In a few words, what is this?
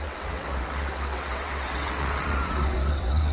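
cricket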